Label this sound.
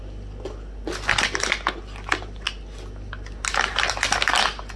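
snack wrapper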